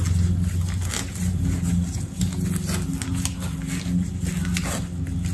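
A rigid sponge being cut into a piece, heard as faint scratchy tearing sounds over a steady low hum.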